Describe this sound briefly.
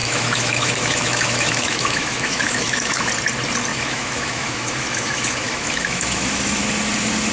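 Water rushing and swirling into the detergent dispenser of a Hitachi BD-NV110AL drum washing machine as it fills, the swirl dissolving powder detergent.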